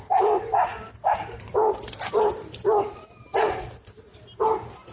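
A dog barking repeatedly during play, about two barks a second, with a short pause near the end.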